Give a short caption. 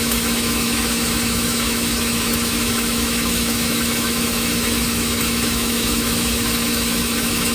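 Kitchen range hood fan running: a steady hum with a constant low tone under a rush of air.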